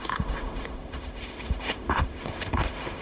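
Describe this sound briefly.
Basketball trading cards handled and flipped through by hand: irregular light clicks, taps and slides of card stock and plastic card holders against each other.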